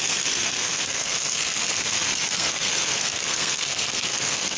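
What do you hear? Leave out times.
Steady rain falling on a wet, puddled dirt yard and the trees around it: an even hiss that neither builds nor lets up.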